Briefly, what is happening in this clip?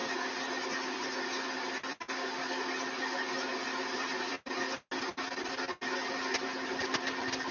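Electric stand mixer motor running steadily at one speed, creaming butter and sugar. The hum has a constant pitch and cuts out briefly a few times.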